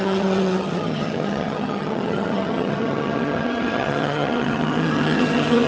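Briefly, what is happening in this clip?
Racing kart engines howling at high revs as the karts race through the corners.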